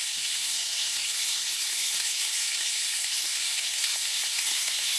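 A thick slice of bison heart searing in hot olive oil in a frying pan: a steady, even sizzle.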